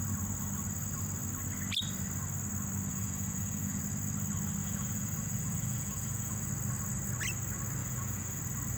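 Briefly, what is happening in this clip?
A steady, high-pitched insect drone.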